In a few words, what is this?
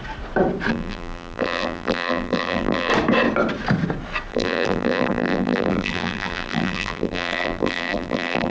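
scraping knife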